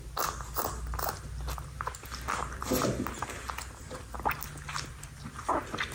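XL American Bully puppy suckling on a baby bottle's nipple: irregular sucking and smacking clicks, a few closely spaced.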